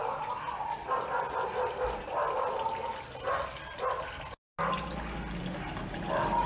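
Cooling water trickling from the still's return hose into the pump bucket, with a dog barking again and again in the distance. The sound cuts out for a moment about four and a half seconds in, and a low hum follows.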